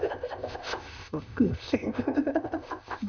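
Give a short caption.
Hearty laughter in many short, repeated bursts.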